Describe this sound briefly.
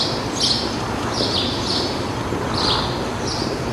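Birds chirping.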